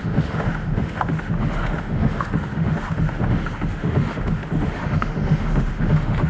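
Kayak moving through calm water: small splashes and trickling along the hull, with wind rumbling on the microphone.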